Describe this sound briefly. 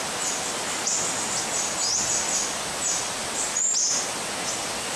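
Rural afternoon ambience.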